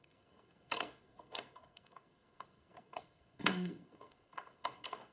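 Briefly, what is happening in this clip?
Metal bobbin case and plastic bobbin-area parts of a Jones mechanical sewing machine clicking and knocking as they are fitted back in and fastened by hand. The clicks are scattered and irregular.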